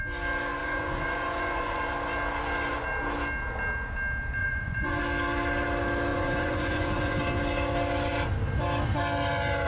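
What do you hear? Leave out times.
Level-crossing warning bell ringing in a steady beat.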